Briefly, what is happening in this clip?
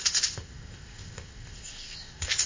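Young tiger shrike giving harsh, rapidly rattling chatter calls in short bursts, about a dozen of them with quiet gaps between. A faint low hum runs underneath.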